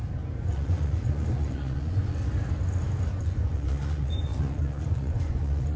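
Tram running along its rails, a steady low rumble of wheels and running gear heard from inside the car.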